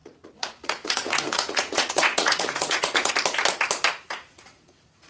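Small audience applauding: a few scattered claps, then steady clapping for about three seconds that thins out and dies away.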